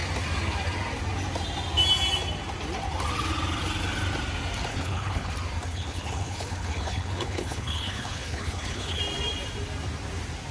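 Steady road-traffic rumble from a busy street, with a few short high-pitched tones about one and a half seconds in and twice near the end.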